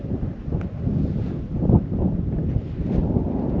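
Wind buffeting the microphone outdoors: an uneven low rumble that rises and falls with the gusts.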